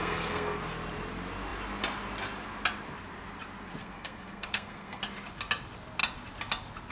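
Batter-and-vegetable egg pancake sizzling on a hot flat steel griddle, with a hiss that is loudest for the first couple of seconds. After that, a metal spatula clicks and scrapes against the griddle in sharp, irregular taps as it cuts the pancake into portions.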